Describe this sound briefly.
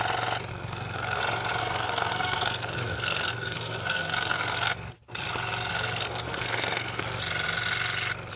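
Scroll saw running, its reciprocating blade cutting small slots in a thin patterned workpiece, over a steady low motor hum.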